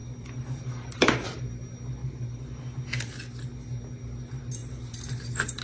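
A hot glue gun set down on a wooden craft table with a sharp knock about a second in, then a few light clicks and taps of hands working a small greenery sprig onto a candy cane, over a steady low hum.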